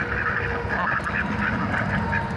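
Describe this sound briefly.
A flock of white domestic ducks quacking in a rapid, busy chorus as they crowd the bank begging for food.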